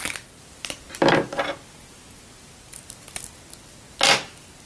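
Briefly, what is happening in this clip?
Adhesive vinyl being handled and weeded by hand on a cutting mat.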